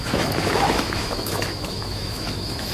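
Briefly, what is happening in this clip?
Steady high drone of insects.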